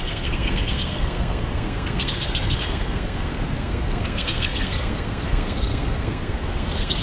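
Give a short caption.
Small songbirds singing.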